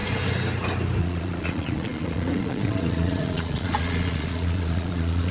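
Low steady rumble of a motor vehicle or road traffic, with a few light clinks of a spoon against a bowl.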